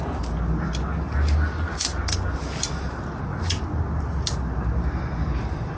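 Irregular crisp snaps and clicks of a nettle stem being split and its outer fibre peeled from the pith by hand, over a steady low rumble.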